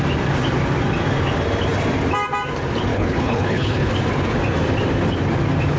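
Steady street traffic noise with one short vehicle horn toot about two seconds in.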